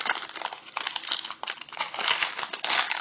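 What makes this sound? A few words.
foil wrapper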